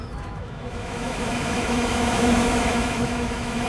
Cais do Sodré, Lisboa, Portugal - Vent pipes on peer
Air pushed through a vent pipe by the waves under the new pedestrian peer in Cais Do Sodre, Lisbon, Portugal. Background sounds of sea gulls, engine, people chatting. Originally, I thought it was a sound art piece as there are many of these vents singing on the peer, but Ive seen similar structures elsewhere. Recorded with a Zoom H5 with the standard XYH-5 head. Slight low frequency cut to remove excess wind noise and very light mastering.
12 February 2017